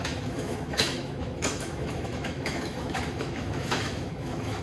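Light knocks and clicks of objects being handled, about a second in, again shortly after and once more near the end, over a steady low hum.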